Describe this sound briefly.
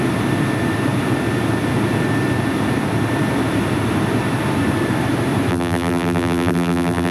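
IBM z890 mainframe's cooling blowers running at full speed during power-up: a loud, steady rush of air with a high whine in it, a sound that is a bit like an airplane.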